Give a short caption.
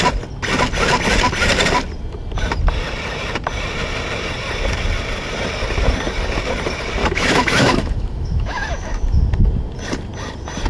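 Brushless-powered RC rock crawler (Axial RR10 Bomber with a Tekin Pro4HD motor) crawling over a log pile: the motor and gear drivetrain whine in bursts as it works.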